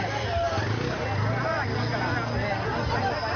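Crowd hubbub: many people talking at once, with a steady low hum underneath that swells in the middle.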